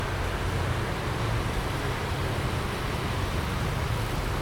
同心園, 苗栗市 Miaoli City - Next to the tracks
The train runs through, Next to the tracks, Fireworks sound, Bird call, Dog sounds
Zoom H2n MS+XY
Miaoli County, Taiwan